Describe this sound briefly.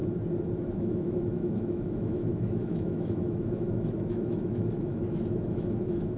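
Cabin noise of an Airbus A330-200 taxiing, heard from inside the cabin: a steady rumble of the jet engines at low taxi power with a constant hum running through it.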